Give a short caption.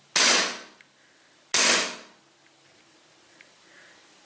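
APS ACP Glock-type CO2 gas-blowback airsoft pistol firing three shots.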